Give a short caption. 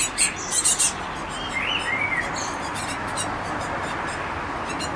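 Great tit fledglings' begging calls.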